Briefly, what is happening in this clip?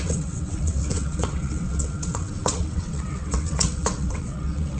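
Sauced rib pieces being shaken in a metal mixing bowl.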